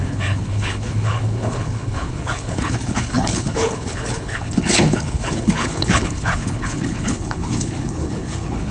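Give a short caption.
A dog panting in short, irregular breaths.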